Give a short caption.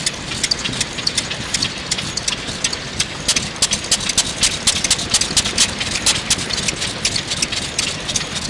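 Circa-1935 NISHIFUJI single-cylinder, hopper-cooled farm kerosene engine running steadily, with a rapid, even exhaust beat.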